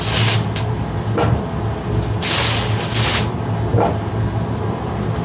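Rustling and a couple of light taps as slices of bread are handled and laid on an electric table grill, over a low steady hum.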